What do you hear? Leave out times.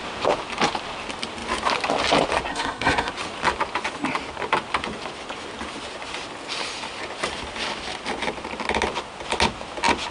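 Wood knocking and clicking on wood as a hand-carved wooden door handle and its pegs are tapped and fitted into a wooden cabin door.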